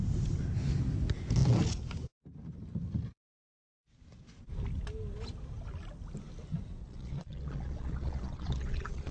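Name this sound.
wind noise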